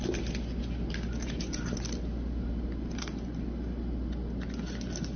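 A few soft, sharp snips and clicks from small scissors trimming the edge of a cork key fob, with light handling of its metal hardware, over a faint steady hum.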